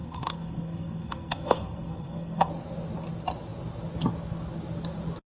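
About eight sharp, irregularly spaced clicks and ticks as a plastic casing block is fitted onto a HIBLOW HP-80 linear diaphragm pump and a screwdriver starts its screws, over a faint steady low hum. The sound cuts off suddenly near the end.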